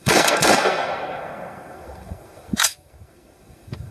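LWRC M6A2 gas-piston rifle firing two shots in quick succession about a quarter second in, echoing away over a couple of seconds, then one shorter sharp crack near three seconds. The shooters say the rifle went all by itself and is hiccuping, and they take the trouble for a gas issue.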